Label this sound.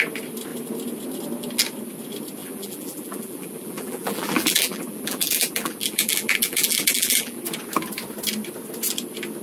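battery terminals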